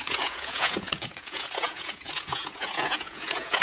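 Inflated latex 260 modelling balloon being twisted by hand into bubbles, the rubber giving a rapid run of small crackles and rubs.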